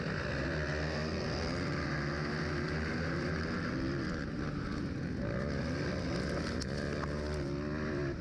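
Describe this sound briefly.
Racing quad engines running hard at high revs off the motocross start, the rider's own quad loud up close.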